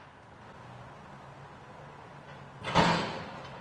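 Front-loader garbage truck's diesel engine and hydraulics running steadily while its forks hold a dumpster upended over the hopper, with one loud crash about three seconds in as the dumpster empties, and a few lighter knocks near the end.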